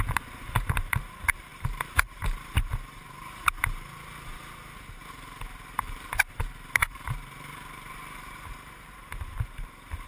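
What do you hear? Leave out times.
Off-road vehicle engine running under load while riding a bumpy dirt trail, heard through a helmet-mounted action camera's housing, with frequent knocks and rattles from the bumps.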